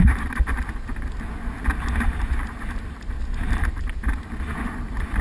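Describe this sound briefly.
Wind buffeting the microphone over the crunch and rattle of a mountain bike riding a rough dirt and gravel trail. Sharp knocks come as it hits bumps.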